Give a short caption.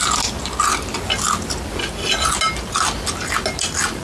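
Close-up eating sounds of crispy bacon being bitten and chewed.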